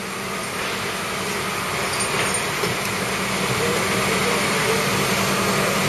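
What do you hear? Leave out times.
Rollback tow truck's engine running with a steady hum that gradually grows louder.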